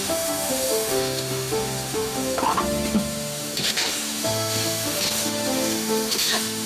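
Shredded vegetables sizzling as they fry in a wok and are stirred, with the spoon scraping against the pan several times in the second half.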